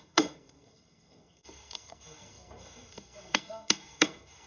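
Hammer striking a steel chisel cut into teak wood, sharp knocks with a short ring. There are two quick blows at the start, then after a pause three more blows in quick succession near the end.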